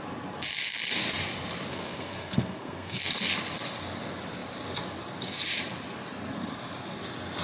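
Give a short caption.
Scattered light clicks, taps and clinks of a soldering iron and desoldering braid worked against a circuit board's solder joints, with a few short hisses.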